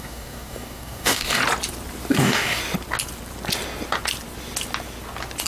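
A man gulping soda from a plastic bottle: irregular swallows and sharp little clicks, starting about a second in.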